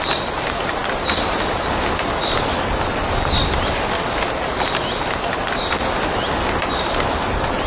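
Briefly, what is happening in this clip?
Steady rain falling, with scattered sharp taps of drops on a tent's canvas.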